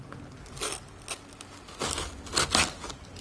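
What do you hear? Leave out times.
Cardboard product box being opened by hand: a paper seal sticker is torn and the cardboard is scraped and slid open, in a series of separate sharp rustles and scrapes.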